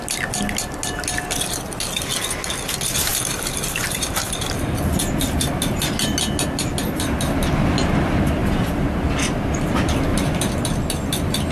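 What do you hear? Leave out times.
A metal spoon stirring a thick sauce in a ceramic bowl, with rapid clinks and scrapes against the bowl, over a steady low background rumble.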